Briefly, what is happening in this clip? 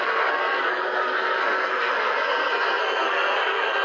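Mercedes-Benz W210 E430's 4.3-litre V8 pulling hard at high speed, heard from inside the cabin as a steady rush of engine, wind and road noise.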